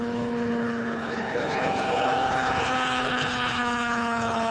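Engine of a giant-scale radio-controlled propeller model plane running in flight, a steady drone whose pitch slides slowly down as the plane passes.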